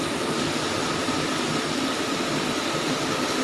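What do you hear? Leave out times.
Chicken, zucchini and mushrooms sizzling on a grill pan over a portable butane gas stove: a steady, even hiss.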